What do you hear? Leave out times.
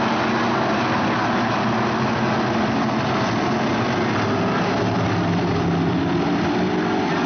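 A pack of street stock race cars running at racing speed, several engines sounding at once, their pitch rising and falling as the cars go through the turns. The sound is loud and continuous.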